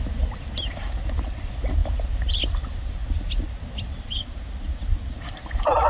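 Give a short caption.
Young Embden geese calling.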